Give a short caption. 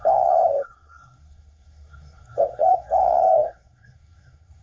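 Spotted dove cooing.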